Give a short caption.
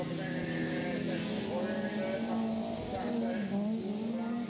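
Autocross race cars' engines revving on a dirt track, their pitch rising and falling again and again as the drivers accelerate and lift off.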